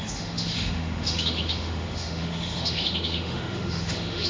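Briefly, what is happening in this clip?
Small songbirds chirping and twittering, many short high calls in quick runs throughout, over a steady low hum.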